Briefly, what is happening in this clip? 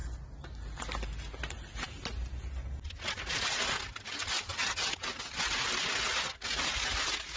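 Dry newspaper being crumpled and crinkled by hand in long rustling bouts.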